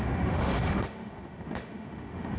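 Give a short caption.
Aerial fireworks display: a steady run of sharp bangs from bursting shells.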